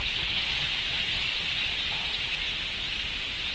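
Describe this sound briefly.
Reed-bed ambience: a steady high-pitched hiss.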